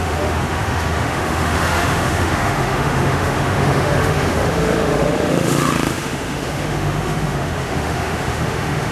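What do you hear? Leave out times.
Car engine running with road and traffic noise, heard from inside the cabin while driving slowly through town.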